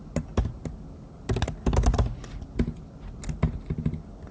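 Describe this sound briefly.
Typing on a computer keyboard.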